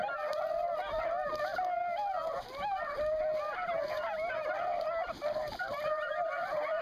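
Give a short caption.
A pack of beagles baying in full cry, many voices overlapping without a break, as the hounds run a rabbit's trail.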